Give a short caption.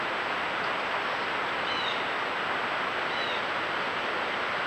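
Steady outdoor hiss picked up by a trail camera's microphone.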